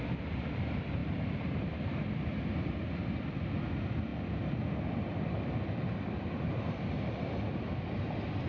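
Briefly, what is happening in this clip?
Floodwater rushing in a muddy mountain torrent: a loud, steady, unbroken rush of water noise.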